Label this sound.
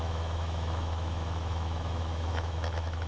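light aircraft engine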